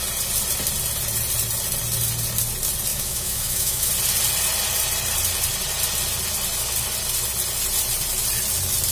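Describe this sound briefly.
Small rounds of uttapam batter sizzling steadily in an oiled frying pan as more batter is ladled on.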